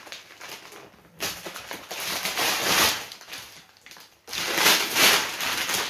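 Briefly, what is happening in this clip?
Brown paper wrapping being torn and crumpled off a cardboard box, in irregular bursts of ripping and rustling.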